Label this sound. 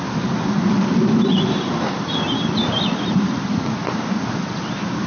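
ambience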